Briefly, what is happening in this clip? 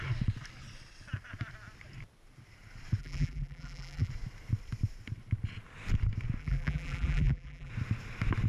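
Skis sliding and scraping over crusty snow on a downhill run, with rushing wind on a helmet camera's microphone that gives heavy low thumps.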